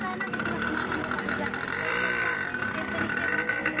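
People talking in a loud, busy space over steady background noise, with a continuous high-pitched hum underneath.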